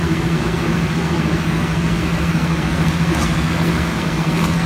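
Steady low machine hum over a constant hiss, with a few faint ticks.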